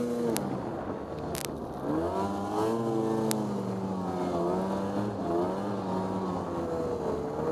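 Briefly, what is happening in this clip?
Lynx Commander snowmobile engine revving up and down again and again as it ploughs through deep powder snow.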